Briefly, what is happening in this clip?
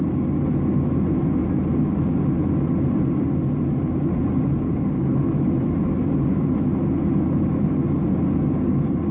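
Steady in-flight cabin noise of a Boeing 737-800 heard from a seat over the wing: the CFM56 jet engines and the airflow make a low, even rumble with a faint steady hum above it.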